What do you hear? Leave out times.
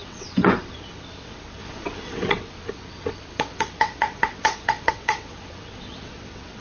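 Kitchen handling sounds at a stainless steel stand-mixer bowl: scattered knocks and scrapes of a silicone spatula and bowls.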